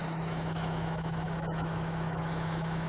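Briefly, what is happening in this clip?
Air hissing from a yard truck's air brake system over the engine's steady idle.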